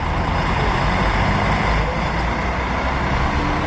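Diesel intercity coach running close by as it pulls away, a steady deep engine rumble.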